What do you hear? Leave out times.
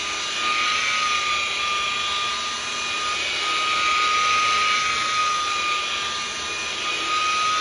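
DeWalt polisher with a foam buffing pad running steadily against a painted panel, with a constant high whine, while working compound into the clear coat.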